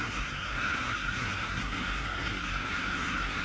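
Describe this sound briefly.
Motorcycle riding at speed, wind rushing over the camera microphone over the steady running of the engine and road noise.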